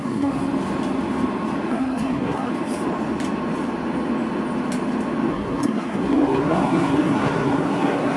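DLR B2007 Stock light-rail train heard from inside the car while running: a steady rumble of wheels on rail. A humming tone fades out within the first second and comes back about six seconds in, as the sound grows a little louder.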